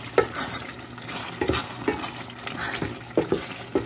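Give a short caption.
Metal ladle knocking and scraping against a steel pot of simmering doro wat stew, with the stew sizzling underneath.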